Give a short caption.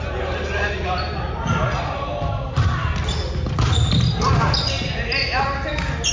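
Volleyball being struck and bouncing on a hardwood gym floor, sharp slaps ringing through a large hall.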